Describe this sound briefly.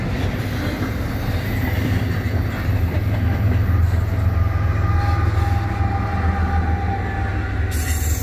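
Norfolk Southern double-stack intermodal train's well cars rolling past close by.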